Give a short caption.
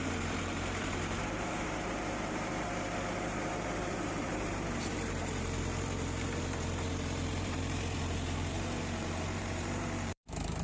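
Diesel engine of a Case 851EX backhoe loader running steadily under load as it digs and loads soil.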